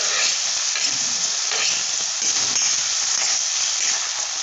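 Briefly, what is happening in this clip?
Chopped onions sizzling in hot oil in a metal kadai, just after going in, with a spatula scraping and knocking against the pan many times as they are stirred.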